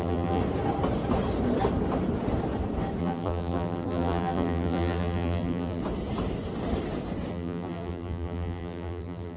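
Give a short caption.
A Keihan 800 series electric train moving away over points, its wheels clacking on the rail joints and crossings.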